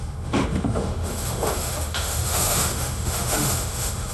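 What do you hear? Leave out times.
Scattered light knocks and clatter of small objects being handled.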